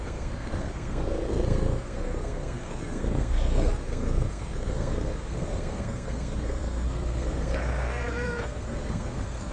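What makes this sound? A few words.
cat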